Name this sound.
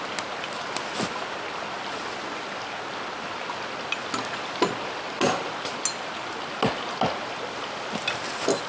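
wood knocking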